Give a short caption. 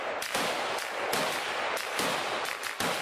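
Rapid gunfire from an AR-15-style rifle and a handgun fired together, the shots coming fast and overlapping, each trailing off in echo.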